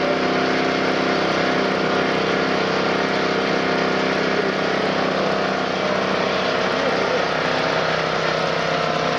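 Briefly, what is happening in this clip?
Engine of a mobile pine straw baler running steadily.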